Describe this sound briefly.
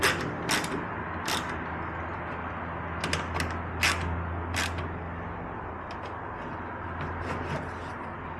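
Small bolts being driven by hand into the rivet nuts that hold a lightweight door panel to a BMW E36 door: irregular runs of sharp metallic clicks from the hand tool, over a low steady hum.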